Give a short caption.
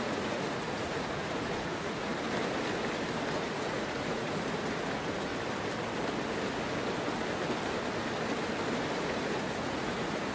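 Heavy rain falling steadily: an even hiss with a few sharper drop hits.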